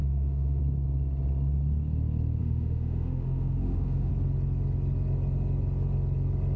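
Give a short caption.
Small outboard motor on an inflatable boat running at speed, its pitch rising and falling.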